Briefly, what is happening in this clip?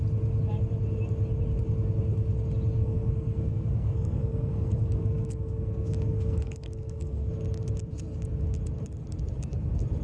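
Hino S'elega QRG-RU1ASCA coach's straight-six turbo-diesel running under way, a deep steady drone with a whine over it and frequent rattling clicks.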